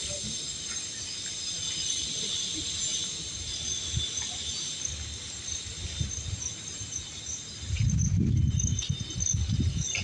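Insects chirring steadily in dense vegetation, a layer of several high-pitched tones. About eight seconds in, a burst of low rumbling lasts a couple of seconds and is louder than the insects.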